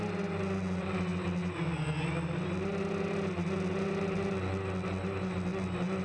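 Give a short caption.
DJI Phantom quadcopter's electric motors and propellers whirring, heard up close from the camera on board. The hum is steady, and its pitch wavers and dips slightly as the drone changes throttle while it manoeuvres.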